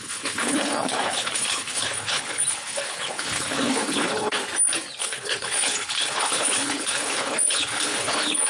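Manual hand water pump being worked up and down by its lever, giving repeated creaks and squeals with each stroke.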